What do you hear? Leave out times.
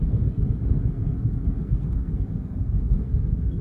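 Low road and engine rumble heard inside a moving car's cabin.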